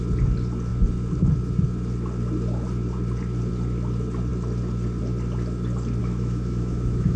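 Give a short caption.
Aquarium filter running: a steady low hum with water trickling and splashing into the tank.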